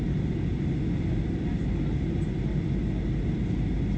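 Steady cabin noise inside a Boeing 737-800 in flight: a low, even rumble of airflow and its CFM56 turbofan engines.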